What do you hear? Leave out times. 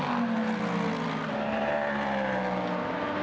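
Race cars at speed one after another, their engine notes overlapping and falling in pitch again and again as each car goes by.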